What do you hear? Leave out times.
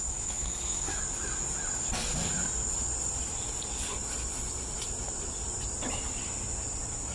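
Steady high-pitched trilling of insects.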